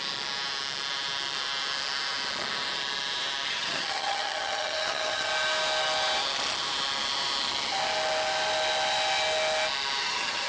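Truck air horns blowing: a steady chord of held horn tones throughout, with two louder two-note blasts of about two seconds each, starting about three and a half and seven and a half seconds in.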